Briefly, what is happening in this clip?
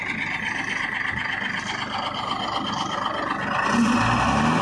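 Tata tipper truck's diesel engine running steadily while its tipper body is raised.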